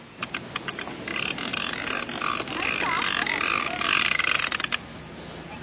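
Hard plastic wheels of a child's ride-on toy rolling over asphalt: a few separate clicks, then a loud continuous rattling grind for about four seconds that stops suddenly near the end.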